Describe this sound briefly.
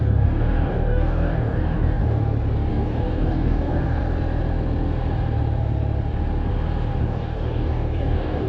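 Tracker ATV engine running under way as it is ridden.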